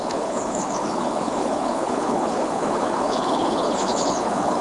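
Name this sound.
water and birds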